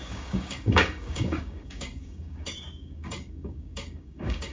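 Handling noise while a bass and amp are being set up: a sharp click right at the start, another knock about a second in, then a few faint taps over a steady low hum.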